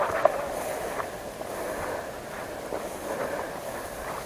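Grass and brush rustling against clothing and gear as a player moves through tall vegetation, with a few faint small clicks.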